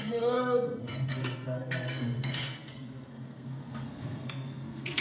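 Spoons and forks clinking against ceramic plates and serving dishes at a meal: several separate clinks, with a short voice about half a second in.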